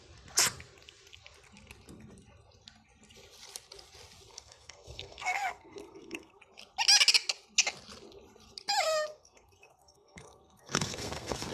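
Pet otter squeaking: three short, high squeaky calls, each falling in pitch, about four and a half, six and a half and eight and a half seconds in. A burst of rustling comes near the end.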